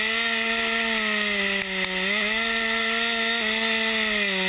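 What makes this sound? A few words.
chainsaw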